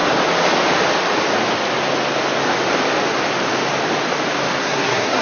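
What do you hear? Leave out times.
Surf and churning water with wind on the microphone, over the low steady hum of outboard motors on center-console boats running through the chop.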